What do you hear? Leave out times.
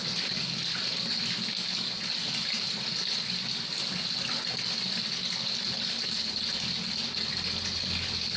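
A stream of water from a tap pouring steadily and splashing into a pond's water.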